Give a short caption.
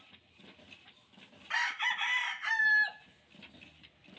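Epson L360 inkjet printer printing a page, its print head shuttling in a steady repeating rhythm.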